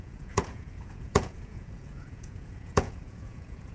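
Cleaver chopping fish on a wooden log chopping block: three sharp chops at uneven intervals, the last after a longer pause.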